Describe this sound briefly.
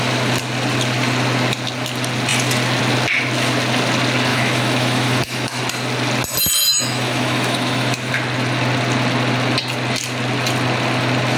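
Masala sizzling steadily in a nonstick frying pan over a steady low hum.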